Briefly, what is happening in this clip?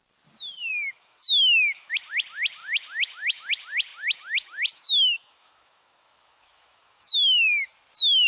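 Northern cardinal singing two songs.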